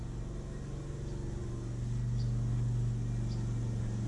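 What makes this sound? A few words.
construction machinery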